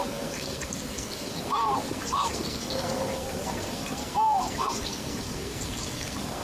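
A few short bird calls, each rising and falling in pitch and mostly coming in pairs, against near silence.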